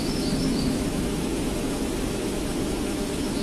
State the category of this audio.
Soundscapes > Nature